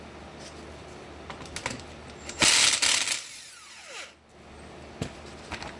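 Cordless impact wrench hammering for under a second about halfway through as it breaks loose one of the outer caps on a John Deere hydraulic pump, followed by a falling whine as its motor spins down. Two sharp knocks come near the end.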